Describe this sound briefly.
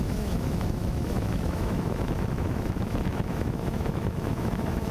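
DJI Phantom 2 quadcopter's motors and propellers humming steadily, heard from the camera on board.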